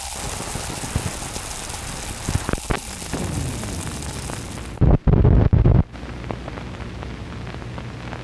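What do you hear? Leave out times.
Old film soundtrack noise.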